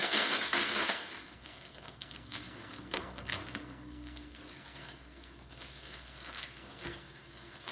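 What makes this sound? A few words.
plastic packaging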